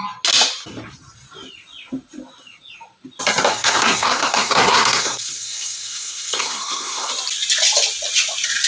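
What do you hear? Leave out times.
Dishes and plastic cups clinking and knocking in a kitchen sink as they are washed and rinsed.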